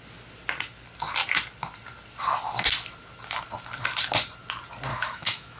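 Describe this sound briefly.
A Shih Tzu–Pekingese cross dog crunching and chewing small hard biscuits in scattered bursts, with the plastic sheet on the table crinkling.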